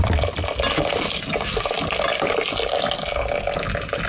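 Hot water poured from an electric kettle into a steel pot of couscous, with a yellow utensil scraping and stirring against the pot. A thump right at the start.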